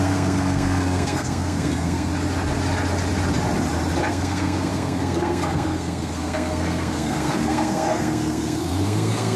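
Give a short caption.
Badger B600 tracked shredder at work on concrete with rebar: heavy diesel machinery running steadily under load, its engine note wavering as material is fed, with the clatter and grind of concrete being shredded.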